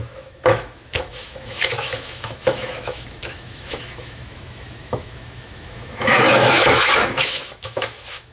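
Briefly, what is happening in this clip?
A sheet of lined paper sliding and scraping across the bed of a paper trimmer as it is positioned for cutting down.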